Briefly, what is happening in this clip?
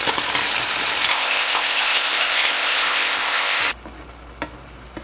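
Soy-and-chili braising sauce sizzling loudly in a hot oiled frying pan of fried tofu, with scattered clicks of a metal spoon.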